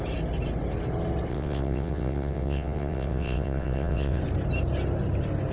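Natural-gas city bus driving along a street, heard from inside the cabin: a steady low rumble of engine and road.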